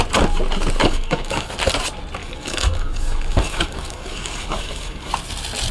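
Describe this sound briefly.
Foil-wrapped trading-card packs and their cardboard box being handled: scattered rustles and light taps as the packs are pulled out and stacked.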